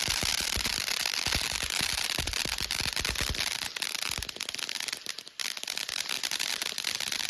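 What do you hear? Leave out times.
Consumer ground fountain firework hissing as it sprays sparks.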